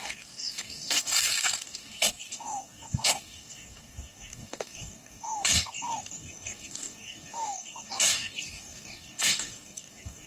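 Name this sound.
hoe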